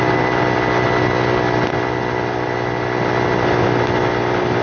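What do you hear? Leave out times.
Bullit Hero 125 motorcycle's single-cylinder 125 cc engine running at a steady cruising pace while the bike rides along.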